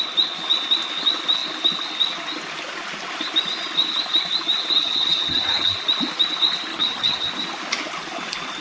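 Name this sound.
frog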